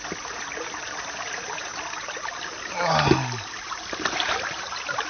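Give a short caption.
Shallow stream running over stones, a steady water rush throughout, with a steady high-pitched whine above it and scattered small clicks.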